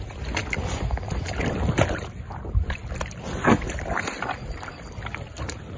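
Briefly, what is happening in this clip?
Rubber boots wading through shallow muddy water: footsteps splashing and sloshing at an uneven pace, several steps in a row.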